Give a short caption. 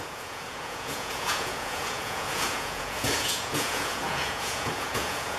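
Close grappling on floor mats: gi fabric rustling and bodies shifting and scuffing against the mat, with a few sharp thumps.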